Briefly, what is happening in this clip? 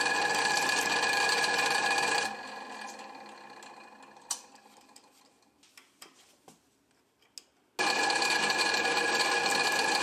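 Electric grinder running steadily in two long spells, grinding down the extruder screw's shaft so it fits.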